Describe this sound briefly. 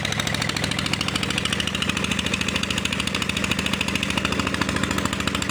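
Chief diesel engine running steadily as it drives a tube-well pump, with water gushing from the outlet pipe into the tank.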